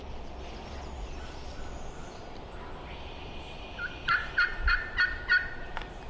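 Turkey calling: a quick run of six or seven sharp notes, about four a second, lasting about a second and a half, a little past the middle.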